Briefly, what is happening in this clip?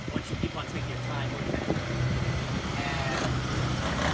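A motor vehicle passing on the street.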